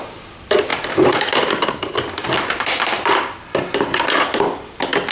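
Hard plastic parts inside a CPAP machine's housing clicking, knocking and scraping as they are pried at by hand and with a metal tool, in several uneven bursts of clatter with short pauses between.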